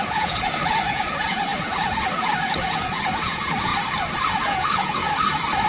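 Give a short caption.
Suzuki 2.5 hp single-cylinder four-stroke outboard running steadily at trolling speed, a continuous motor drone with a wavering whine.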